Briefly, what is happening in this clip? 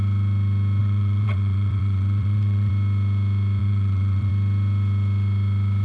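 Four-pole single-phase induction motor from a bench drill running free off load with a loud steady hum and a higher whine, which could be the bearings or the centrifugal starting switch.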